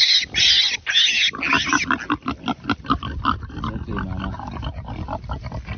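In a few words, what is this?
pigs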